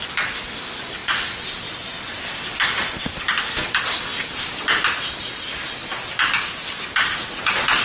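Chalk writing on a blackboard: a dozen or so sharp clicks and taps at irregular intervals, some in quick pairs, as the chalk strikes the board.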